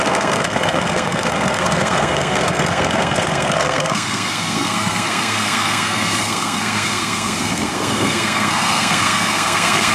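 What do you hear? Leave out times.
A tractor running a PTO-driven rotary ditcher as it cuts a trench through turf.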